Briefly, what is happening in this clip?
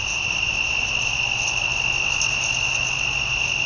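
Crickets trilling at night: one steady high trill that never breaks, with a fainter, flickering insect chirring higher above it.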